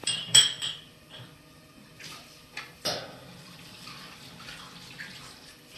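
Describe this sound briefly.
Dishes being washed by hand in a steel sink: a few sharp clinks and knocks of crockery.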